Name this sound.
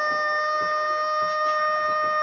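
rooster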